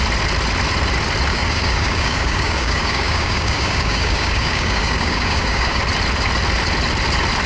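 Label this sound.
tractor engine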